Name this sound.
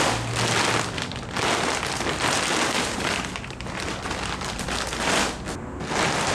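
plastic wrap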